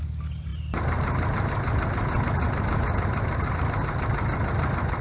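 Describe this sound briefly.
Replica Boeing F4B-2 biplane's engine running, first as a steady low hum across the airfield.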